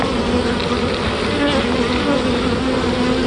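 Honey bees buzzing around a comb frame, a steady hum, with three light clicks near the start.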